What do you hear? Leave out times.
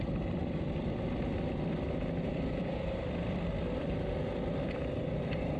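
Motorcycle engine running steadily under way.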